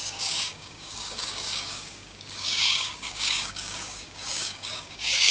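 Card stock rubbing and scraping in irregular bursts as a paper panel is handled and a glue bottle's nozzle is run across it, the loudest scrape near the end.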